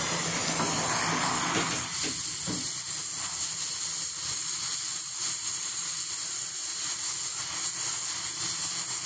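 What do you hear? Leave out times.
Oxy-fuel cutting torch with a circle-cutting attachment, its flame hissing steadily while it cuts and heats thick steel plate.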